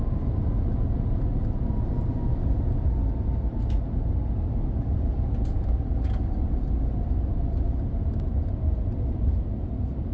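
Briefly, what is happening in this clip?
Cabin noise aboard an Airbus A350-900: a loud, steady low rumble with a thin whine that slowly falls in pitch.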